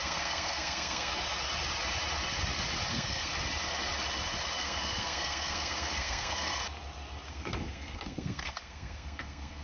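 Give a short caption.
Ram 1500 pickup's 3.6-litre V6 idling.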